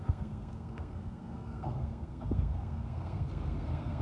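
Automated side-loading garbage truck's engine and hydraulics running as its arm lifts a recycling cart to tip it into the hopper, growing a little louder about halfway through.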